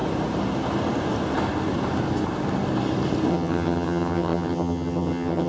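City road traffic: vehicle engines running at a crossing, with one engine's low hum growing louder about three and a half seconds in.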